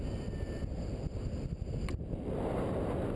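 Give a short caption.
Airflow of paraglider flight buffeting the camera microphone: a steady low rumble.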